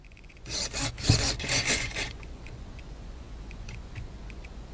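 Rubbing and scraping handling noise on a model Spitfire, picked up by its onboard cockpit camera: a run of short rasps over about a second and a half, then a faint steady hum with light, irregular ticks.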